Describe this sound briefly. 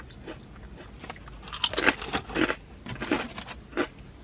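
Crisp waffle potato chips being chewed.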